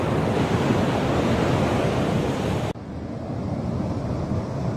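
Surf washing on a beach, a steady rush of waves with wind buffeting the microphone. About three seconds in it cuts off abruptly to a quieter, duller rush.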